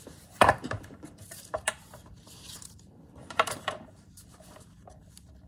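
Handling noise of a handmade journal cover being brought back and laid on a cutting mat: soft rustling with two sharp knocks, the first about half a second in and the second past halfway, and a lighter tap in between.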